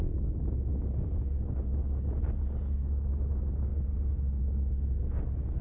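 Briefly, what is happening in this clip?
Steady low rumble of a car driving along a road, with wind blowing on the microphone.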